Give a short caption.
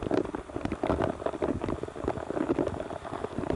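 Waterfall spray and falling water striking a helmet-mounted camera during an abseil down the falls: a rushing wash broken by many sharp little hits on the microphone.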